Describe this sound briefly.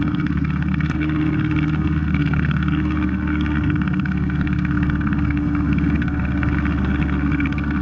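Vintage Vespa scooter's small two-stroke engine running at a steady cruising speed, heard from a camera mounted on the scooter, with wind rushing over the microphone.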